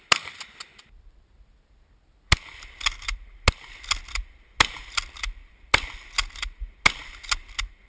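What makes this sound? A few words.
shotgun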